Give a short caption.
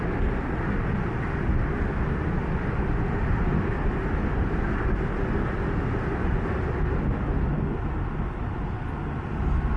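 Large passenger ferry manoeuvring alongside a pier.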